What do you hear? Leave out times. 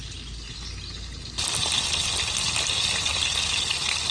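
Beef-stuffed eggplant rolls frying in a pan of hot oil, a steady sizzle.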